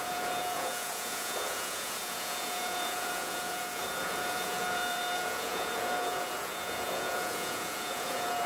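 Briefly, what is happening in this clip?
Alfawise AR182BLDC cordless stick vacuum running steadily with its powered brush head on a tiled floor, sucking up scattered rice: a constant high motor whine over the rush of air.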